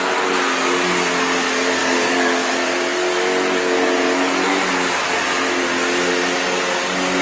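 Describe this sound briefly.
Shark NV680 Powered Lift-Away upright vacuum cleaner running steadily on carpet: an even rushing hiss with a motor whine that dips slightly in pitch now and then as it is pushed over the floor.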